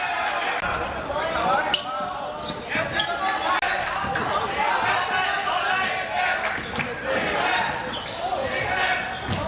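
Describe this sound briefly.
A basketball being dribbled on a wooden gym floor.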